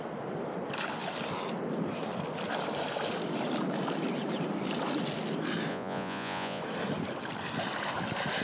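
Wind buffeting the microphone over a steady wash of water around a kayak, gusting stronger about a second in and again about halfway through.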